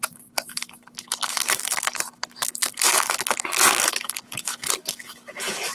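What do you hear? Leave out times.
A foil trading-card pack being torn open and crinkled by hand.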